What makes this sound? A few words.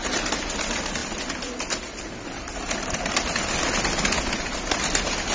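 pigeon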